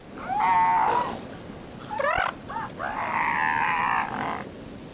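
African elephants calling: three pitched calls, a short one about half a second in, a quick warbling one just after two seconds, and a longer one about three seconds in.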